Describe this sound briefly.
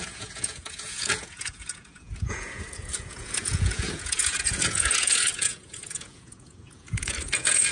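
Fishing gear being handled: rustling from clothing and a bag, broken up by light metallic clinks. The sounds come and go, with a couple of short quiet gaps.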